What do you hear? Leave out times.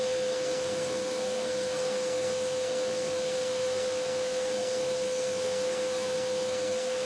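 Shop vacuum switched on.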